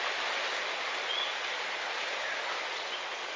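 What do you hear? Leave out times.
Steady hiss of strong wind rustling through tree leaves, slowly easing, with a few faint short high chirps.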